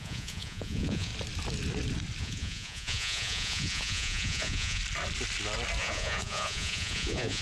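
Diced potatoes frying in a cast-iron skillet over a campfire. The sizzle grows much louder about two and a half seconds in, with scrapes and clicks as a metal spatula stirs them.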